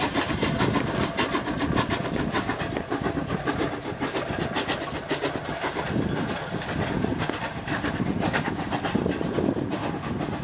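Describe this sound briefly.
GWR 0-6-0 pannier tank steam locomotive running past with its autocoaches, a steady rumble of the train on the rails.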